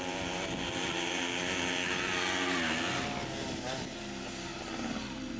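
Small motorcycle engines revving under load as the bikes climb and pass close by. The pitch falls as a bike goes past about three seconds in, and again near the end.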